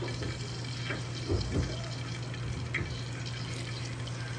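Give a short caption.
Rice being washed in a pot: water running and sloshing as a plastic rice paddle stirs long-grain rice, with a few light knocks of the paddle against the pot over a steady low hum.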